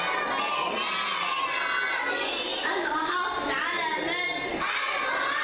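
Many young children's voices chanting together loudly, reciting a graduation oath in unison.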